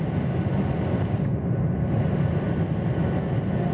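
Steady low cabin noise of an airliner's jet engines and rushing air, heard from inside the cabin during the climb after takeoff.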